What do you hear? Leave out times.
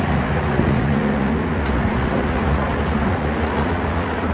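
Steady rush of road traffic, a continuous noise with no breaks.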